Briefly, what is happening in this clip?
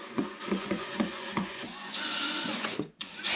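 Cordless drill driving screws into a ceiling-mounted LED dome light fixture, its motor whirring in several short bursts.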